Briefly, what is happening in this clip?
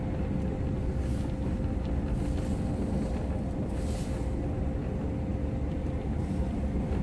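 Pickup truck driving on a snow-covered road, heard from inside the cab: a steady low rumble of engine and tyres with a constant hum, and a few faint clicks and knocks.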